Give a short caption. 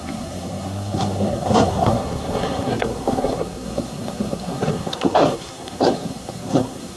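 Off-road 4x4 engine running at low speed as it crawls over rough, rutted ground.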